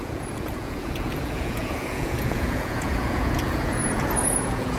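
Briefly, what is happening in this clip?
Road traffic.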